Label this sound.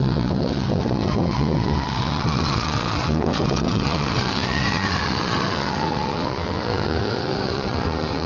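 traffic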